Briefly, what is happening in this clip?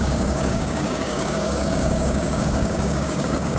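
Predator 6.5 hp single-cylinder four-stroke engine on a drift trike running steadily under way.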